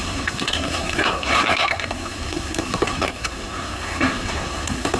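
Metal tongs and a thin stick clicking and scraping against grilled snail shells on a wire grill rack as the meat is picked out, a string of sharp, irregular clicks.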